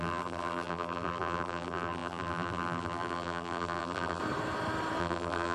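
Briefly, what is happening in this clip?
Sur-Ron electric dirt bike under way: the whine of its electric motor and drivetrain rises and falls in pitch as the speed changes. Under it runs a steady rush of wind noise on the microphone.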